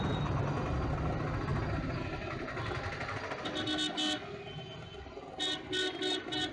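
Busy Indian street traffic with an engine running, then vehicle horns honking in short beeps: two about three and a half seconds in, then a quick run of about five starting around five and a half seconds in.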